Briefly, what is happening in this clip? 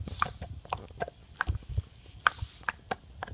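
English Bulldog gnawing a hard chew bone.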